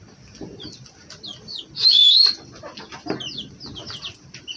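Small birds chirping: a steady run of short, high chirps, each falling in pitch, with one louder, shrill call about two seconds in.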